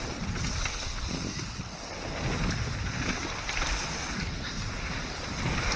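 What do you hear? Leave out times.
Wind buffeting the microphone of a mountain biker's camera on a fast downhill run, over a rumble of tyres on dirt and a clatter of small knocks from the bike on rough trail. The roar swells and eases several times.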